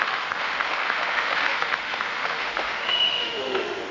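An audience applauding at the end of a talk: dense, steady clapping that thins toward the end, with a brief thin high tone and a man's voice starting up near the end.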